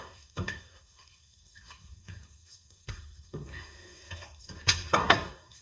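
Hydraulic suspension cylinder knocking and scraping against the steel lower A-arm as it is worked into the coil pocket. A few sharp clicks and knocks, with a quick cluster of louder ones about four and a half seconds in.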